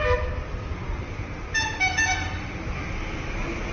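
Street traffic noise with a vehicle horn: one short toot near the start, then a quick run of about three toots about two seconds in.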